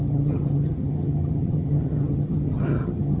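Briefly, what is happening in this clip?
Steady low rumble of room background noise, with a few faint soft rustles and ticks.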